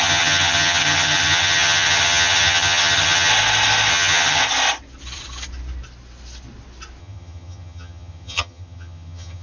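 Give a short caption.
Milling machine running.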